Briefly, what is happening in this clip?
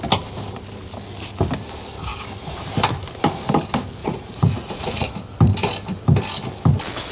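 Hand ratchet wrench clicking in short, irregular strokes, with small metal clinks, while loosening the bolts that hold the rear sway bar bracket.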